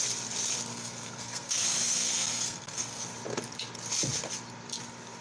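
A crisp papad being handled, with a brief loud crackling rustle about one and a half seconds in and a few soft clicks later, over a steady low room hum.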